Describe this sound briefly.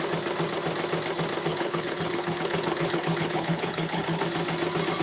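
CNY E900 computerised embroidery machine stitching steadily: a fast, even needle rhythm over a steady hum, with a faint whine that steps up and down in pitch now and then as it works through the design.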